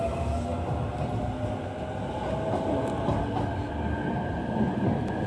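Inside an electric commuter train pulling out of the station: a steady low rumble of wheels and running gear, with a few faint steady tones above it.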